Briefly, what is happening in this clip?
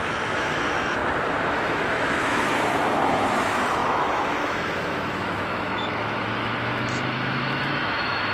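Four jet engines of a Boeing 747 at taxi power as it rolls by: a continuous rushing jet noise that swells and fades in slow waves.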